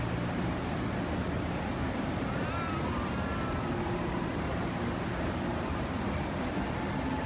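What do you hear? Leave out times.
Steady, loud rush of water from a sheet-wave surf simulator, a thin layer of water jetted up a padded slope with a bodyboarder riding on it.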